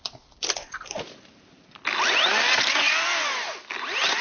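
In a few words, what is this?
chainsaw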